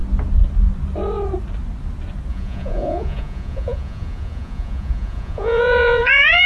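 Kitten giving a few short, faint mews. Near the end it lets out one long, louder meow that holds, then rises and falls in pitch.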